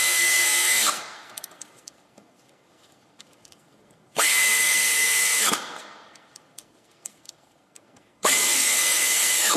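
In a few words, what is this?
power drill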